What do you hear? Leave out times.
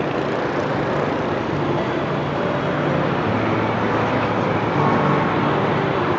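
Steady street traffic, mostly motorbike and scooter engines running together in a continuous hum with no single vehicle standing out.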